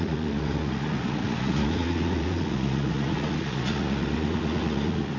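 Ford Mustang convertible's engine running steadily at low speed as the car is driven slowly into a parking spot.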